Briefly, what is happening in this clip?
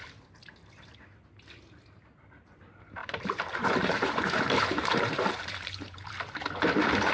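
A Siberian husky pawing and splashing water in a small, shallow plastic tub, in three bouts of splashing with quieter pauses between.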